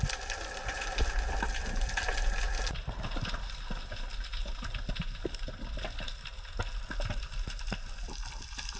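Underwater ambience through a camera housing: a steady low rumble of water with scattered crackling clicks and a faint steady hum. The mix changes abruptly about two and a half seconds in.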